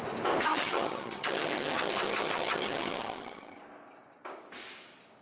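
Gunshots echoing in an indoor shooting range: a shot about half a second in, another a second later, then a quick string of about five, whose echo rings out over a second or so. A few fainter shots follow near the end.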